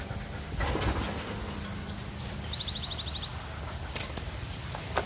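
A small bird calling: two quick wavering whistles a little over one and a half seconds in, followed at once by a fast trill of short high notes, over a low steady rumble.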